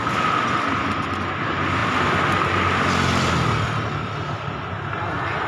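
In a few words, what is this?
engine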